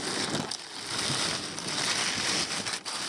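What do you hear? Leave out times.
Packaging being handled as a shipping box of live fish is unpacked: irregular crinkling and rustling of packing material and plastic, with a few sharp clicks.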